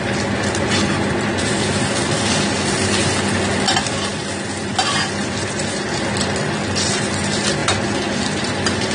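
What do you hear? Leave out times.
Food sizzling as it fries in oil in a stainless steel pan, with a metal spatula scraping and tapping against the pan now and then, over a steady low hum.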